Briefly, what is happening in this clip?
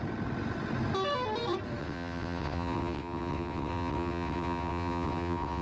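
JCB 3DX backhoe loader's diesel engine running hard while the machine is bogged in mud and works its buckets to push itself free.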